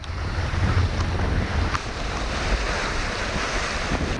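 Wind buffeting the microphone with a low rumble, over the rush of waves along a sailboat's hull as it sails through choppy sea; a couple of light knocks.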